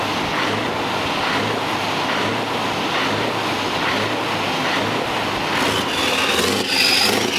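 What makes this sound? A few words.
truck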